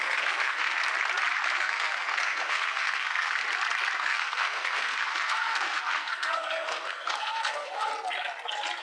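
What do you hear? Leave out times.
Theatre audience applauding.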